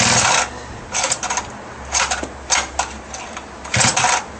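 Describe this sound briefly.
Recoil starter cord of a 34cc two-stroke multi-tool engine being pulled over and over on a cold start with the choke on.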